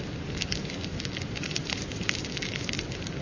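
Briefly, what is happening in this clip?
Wood fire crackling with small pops under a stone slab.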